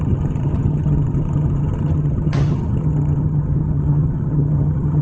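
Yamaha Serow 250's air-cooled single-cylinder engine running as the bike rides along wet sand, under a heavy, steady wind rumble on the microphone. A short sharp noise cuts in about two and a half seconds in.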